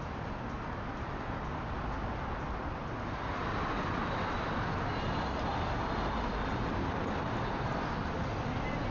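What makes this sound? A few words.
traffic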